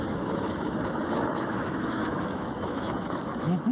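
Mobility scooter running steadily along the promenade, an even noise with no change in pace. A short wavering voice sound comes in near the end.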